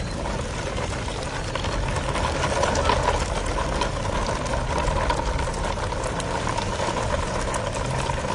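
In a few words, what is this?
truck engine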